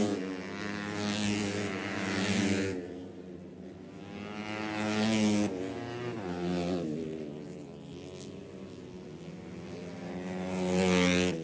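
Road-racing motorcycles passing at high revs one after another. Their engine pitch rises and falls, and the sound swells loudest as bikes go by near the start, around two and a half and five and a half seconds in, and again near the end.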